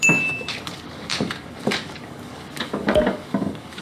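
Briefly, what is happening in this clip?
A German Shepherd's claws clicking and tapping irregularly on wood and tile flooring as the dog walks in and sits down.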